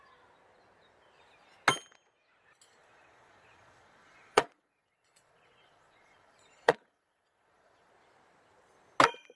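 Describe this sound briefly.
Throwing knives hitting a wooden target round one at a time.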